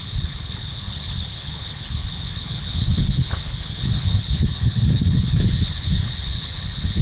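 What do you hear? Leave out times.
Insects calling.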